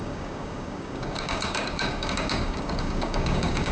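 Chipmunk drinking from a water bottle's metal sipper spout: rapid, irregular sharp clicks of licking at the spout, starting about a second in.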